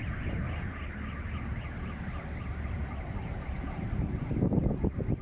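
Car alarms warbling with a quick repeating chirp, set off by a large explosion whose low rumble is still dying away. From about four and a half seconds in, a louder, rough, uneven rumbling noise takes over.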